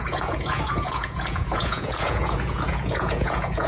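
A dog lapping water greedily from a ceramic bowl: a quick, continuous run of short wet laps and drips.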